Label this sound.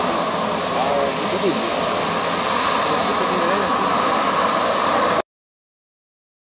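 jet engine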